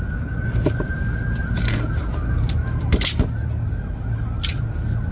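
A faint siren wailing slowly, its pitch sagging and rising again. A few sharp knocks cut through it, the loudest about three seconds in.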